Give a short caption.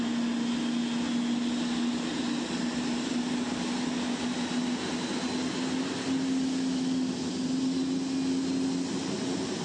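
Rolls-Royce Trent 1000 turbofan on a Boeing 787 spooling up after start.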